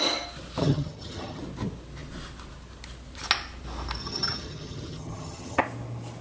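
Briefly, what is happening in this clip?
Metal parts of a Milwaukee M12 impact driver clinking and knocking as the tool is taken apart by hand on a wooden bench: several separate clinks and taps.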